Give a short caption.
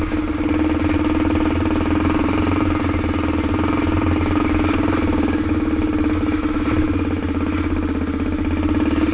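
2002 Honda TRX400EX ATV's single-cylinder four-stroke engine running under way, its pitch rising and falling with the throttle, with a few sharp knocks along the way.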